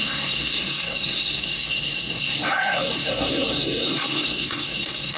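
Night insects, crickets or katydids, trilling steadily at a high pitch. A short voice sound comes about halfway through, and a few sharp clicks come in the second half.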